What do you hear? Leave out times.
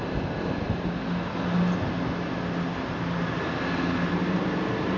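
Steady traffic and road noise with a high engine whine that drifts slowly up and down in pitch.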